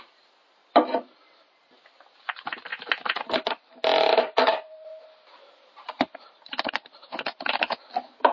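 A cordless drill spins briefly on a screw at the start, then scattered clicks, knocks and short rasps follow as wooden pieces and one-handed bar clamps are handled, with a quick run of clicks near the end as the clamps are squeezed tight.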